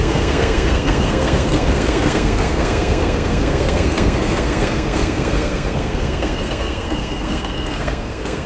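New York subway train of R160-series cars running past on elevated steel track: a loud rumble with clicks of the wheels over rail joints and a thin steady high tone above it. The sound eases off over the last few seconds as the train draws away.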